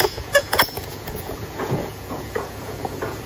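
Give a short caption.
Front-loading washing machine running a quick wash, the wet load tumbling with a faint irregular patter and swish.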